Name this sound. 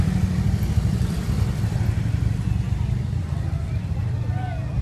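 motorcycle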